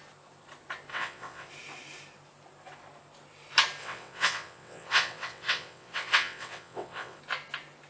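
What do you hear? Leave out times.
Irregular sharp clicks and taps of fingers and a rubber gasket against the threaded studs and flange of an electric water heater's heating-element port as the gasket is worked into place.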